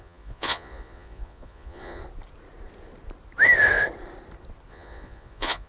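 A short whistle about three and a half seconds in: one clear note that slides up and then holds for about half a second, the loudest sound here. Around it come single camera shutter clicks, one about half a second in and one about five and a half seconds in.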